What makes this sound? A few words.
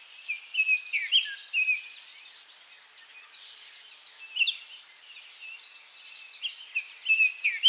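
birds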